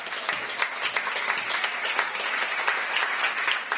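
A crowd of people applauding, many hands clapping steadily and densely throughout.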